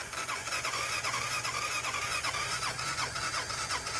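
Honda 250 scooter engine being cranked over by its electric starter. The starter whine dips on each compression stroke, about three or four times a second, and the engine does not catch before the cranking cuts off suddenly at the end. The engine has dish soap in place of oil and paint thinner poured into its intake.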